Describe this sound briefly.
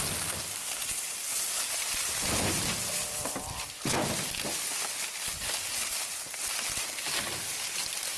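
Dry cut sugarcane stalks and leaves rustling and crackling as they are handled and gathered by hand.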